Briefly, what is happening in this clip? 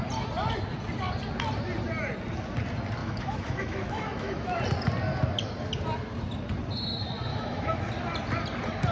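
Basketball game on a hardwood gym court: the ball bouncing, over steady chatter and calls from spectators and players.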